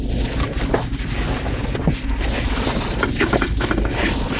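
Gloved hands kneading raw ground beef meatloaf mixture in a bowl: faint, irregular squishing.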